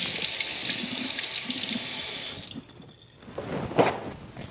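Kitchen tap running as hands are rinsed under it, shut off a little past halfway. Near the end, a short loud tear of a paper towel sheet pulled off the roll.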